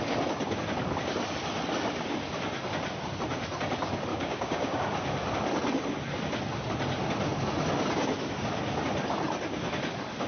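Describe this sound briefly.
An express passenger train hauled by an HGMU-30 diesel locomotive approaches and passes at about 106 km/h over a steel truss rail bridge.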